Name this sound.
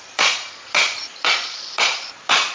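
impacts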